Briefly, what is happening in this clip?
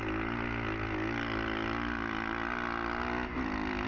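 Dirt bike engine accelerating hard.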